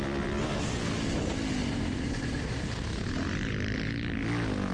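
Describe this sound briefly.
Dirt bike engine being ridden hard, heard from on the bike, its pitch rising and falling over and over as the throttle is opened and closed through the track's jumps and turns.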